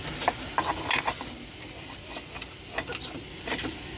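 Sharp metal clinks from a brake lining and bolts being handled on a Cessna 208B Grand Caravan's wheel brake assembly. There are a few scattered clinks, the loudest about a second in.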